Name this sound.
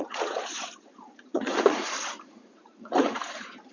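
waves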